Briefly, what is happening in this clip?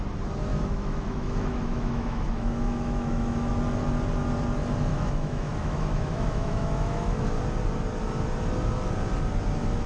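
Supercharged Subaru BRZ's flat-four engine working hard on track, heard from inside the cabin. Its pitch rises and falls as the car accelerates and slows through the lap.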